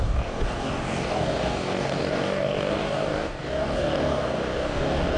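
Motorcycle engine running steadily under load as the bike climbs a steep hill, dipping briefly about three and a half seconds in.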